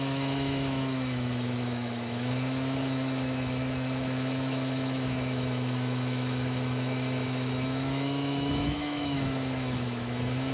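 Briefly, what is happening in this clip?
Stihl MS880 two-stroke chainsaw running flat out, ripping lengthwise through a yew log on a Logosol F2 chainsaw mill.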